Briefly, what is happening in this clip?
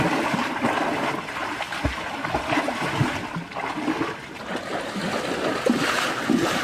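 Water splashing and churning as a person wades and works his hands through a shallow river.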